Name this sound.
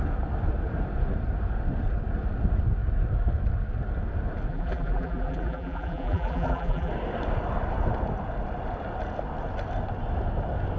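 wind noise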